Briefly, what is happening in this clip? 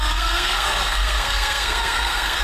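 Makita battery-powered chainsaw cutting through a tree trunk, its motor whine wavering in pitch as the chain loads up in the wood. The whine breaks off briefly several times.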